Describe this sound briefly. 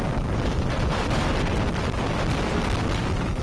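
Wind rushing over the microphone of a camera carried by a downhill longboarder, mixed with the roll of the board's wheels on asphalt.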